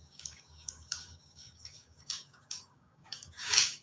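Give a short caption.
Steel ladle clinking and scraping against a steel saucepan and a plastic tea strainer as hot agar agar liquid is scooped and strained, in scattered sharp clinks.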